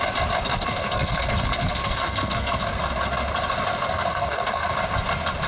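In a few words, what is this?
earthmoving machinery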